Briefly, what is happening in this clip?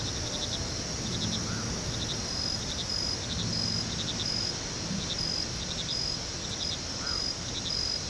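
Crickets chirping steadily in a regular pulsing rhythm, over a low rumble of background noise.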